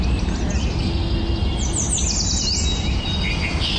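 Birds chirping and singing over a steady low rumble of outdoor ambience, with a quick run of about eight high falling notes about two seconds in.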